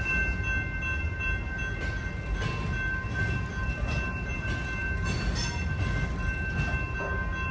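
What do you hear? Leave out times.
BNSF manifest freight train's boxcars rolling past, a steady low rumble from the wheels on the rails, with several steady high-pitched tones held over it throughout.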